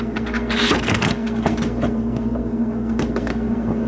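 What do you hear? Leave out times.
Light rustling and small crinkles of a large fold-out paper instruction sheet being held and shifted in the hands, over a faint steady hum.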